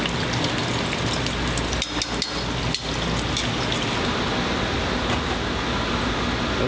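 Tempura-battered green tomato slices deep-frying in fryer baskets of hot oil, sizzling with many small crackling pops over a steady low hum.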